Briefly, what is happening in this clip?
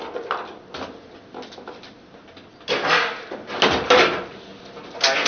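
Table football in play: sharp knocks and clacks of the ball and rods against the plastic figures and the table, coming in irregular bursts.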